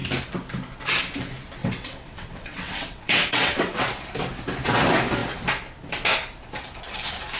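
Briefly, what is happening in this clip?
A cardboard trading-card box being slit open and unpacked by hand: clicks, scrapes and rustling of cardboard and packaging.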